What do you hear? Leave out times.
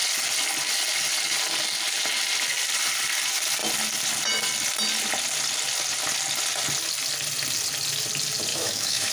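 Khoira fish frying in hot oil in a wok with a steady sizzle.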